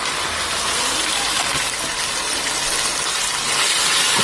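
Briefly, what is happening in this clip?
Onion, green chilli and ginger-garlic paste masala sizzling in oil in a steel pot as chopped mint and coriander go in.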